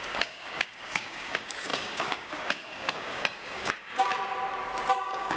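Brisk footsteps on a concrete parking-garage floor, about three steps a second. A steady tone with several pitches comes in about three and a half seconds in and continues over the steps.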